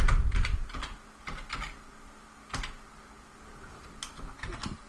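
Computer keyboard keys tapped in an irregular run of keystrokes as a password is typed.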